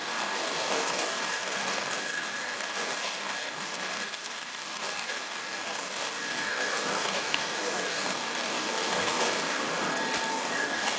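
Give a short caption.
DXDZ 450 horizontal flow-pack wrapping machine with automatic biscuit feeder running.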